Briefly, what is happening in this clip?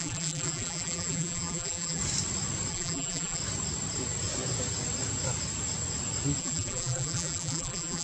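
Insects chirring steadily in the background: one high, even drone with a faster, fainter pulsing trill just below it, over a low rumble of ambient noise.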